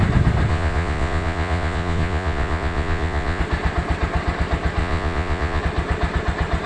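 Motorcycle engine idling steadily, an even, rapid low throb.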